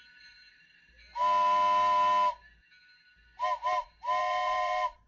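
Steam locomotive whistle sounding a chord: one long blast, then two short toots and another long blast, with a hiss of steam.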